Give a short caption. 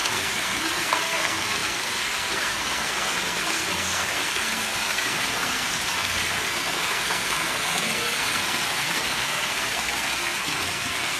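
Water from a tiled wall fountain splashing steadily: a spout pours into a basin that spills over its edge in a wide sheet into a pool below.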